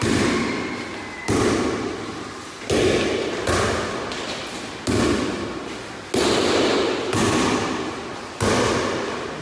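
A light inflated gas-volleyball ball being struck by players' hands in a rally. It makes about seven sharp slaps a little over a second apart, each ringing out in the echo of a large hall, and the loudest comes about two-thirds of the way through.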